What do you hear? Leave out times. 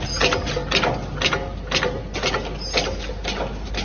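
Automatic pneumatic filling machine for strips of plastic ampoules running: air cylinders and indexing parts clacking in a fast, even rhythm.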